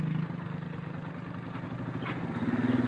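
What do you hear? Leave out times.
ATV engine running under way, its pitch stepping up and down as the throttle and speed change, with a couple of easier, quieter stretches.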